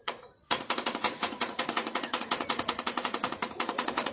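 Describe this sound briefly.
Two metal spatulas chopping ice cream on a metal cold pan for Thai rolled ice cream.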